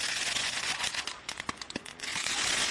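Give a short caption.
Ground-level fireworks going off and throwing sparks across the ground: a loud, dense hiss full of rapid crackles and pops. It comes in several long bursts.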